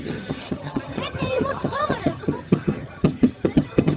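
Football supporters shouting and chanting over rhythmic drum beats, the beats quickening to about four or five a second in the second half.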